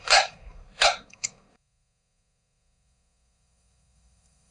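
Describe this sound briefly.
Microphone handling noise.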